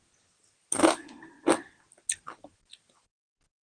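Crunching of a Doritos tortilla chip being bitten and chewed: a loud crunch about a second in, another just after, then a few fainter crunches that die away.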